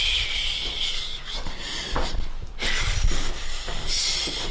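Handling noise from a handheld camera: hands or fabric rubbing over the microphone as it is carried, a rough hiss with low rumbling and a few dull knocks.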